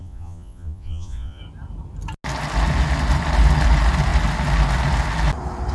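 Chicken curry simmering in a saucepan on a portable gas stove: a steady hissing and bubbling that starts suddenly about two seconds in and cuts off about three seconds later. Before it there are only faint handling sounds as the food is tipped from its plastic tray into the pan.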